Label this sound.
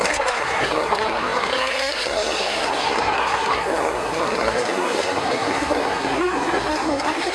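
drift car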